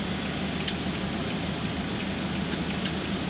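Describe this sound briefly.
Steady hum and hiss of a running car heard inside the closed cabin, with scattered faint clicks of chewing and lip smacks as fried chicken is eaten.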